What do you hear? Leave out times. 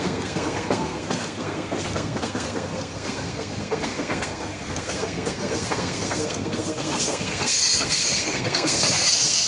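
A suburban train's wheels clatter over rail joints and switches as it crosses from the through line onto a side track, heard from a carriage window.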